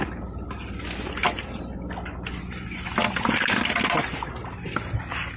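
A live catla being lifted by hand out of a metal pot: a few single knocks, then about a second of clattering, slapping noise a little past two and a half seconds in as the fish comes out.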